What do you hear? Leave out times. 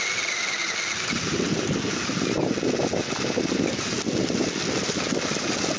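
RC crawler's motor and gears whining as it drives, the pitch wavering with throttle, over the crunch and rattle of its tyres and chassis on gravel.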